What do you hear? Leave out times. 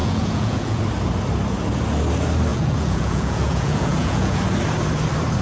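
City road traffic.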